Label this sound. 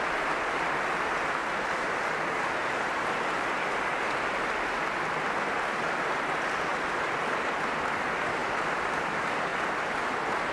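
audience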